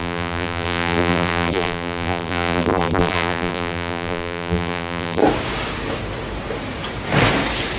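Clothes being lifted and dropped onto a pile on cardboard moving boxes: irregular fabric rustling and swishing, with a few sharp taps and knocks against the cardboard.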